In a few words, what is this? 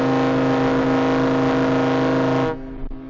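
ship horn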